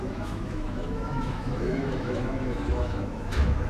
Eufrazijeva ulica, Poreč, Croatia - quiet street shop
sounds of old clock and wooden furniture, making streets hum softer
20 July 2013